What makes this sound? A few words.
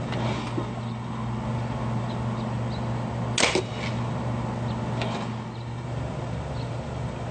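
air rifle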